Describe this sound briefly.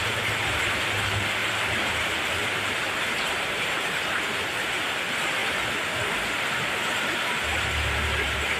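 Heavy rain pouring down, a dense, steady hiss.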